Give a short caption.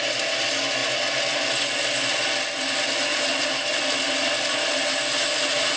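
Harbor Freight 7x10 mini lathe running, its boring bar cutting the inside of a PVC pipe: a steady motor hum with the hiss of the cut.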